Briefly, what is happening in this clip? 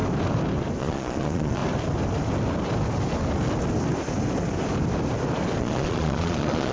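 Storm waves breaking and churning against the rocks of a breakwater, with strong wind buffeting the microphone: a dense, steady rush of noise.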